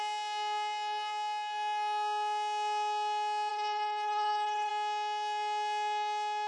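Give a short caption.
Hörmann HLS 273 pneumatic high-power siren sounding the German all-clear ('Entwarnung') signal.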